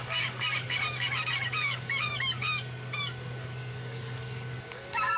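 Birds calling in a rapid series, about three or four arched calls a second, stopping about three seconds in and starting again in a short burst near the end. A single sharp click follows the burst.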